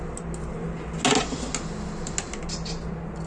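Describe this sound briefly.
Small metal clicks and taps from hand tools working the lever and spring of a Ronson Comet lighter.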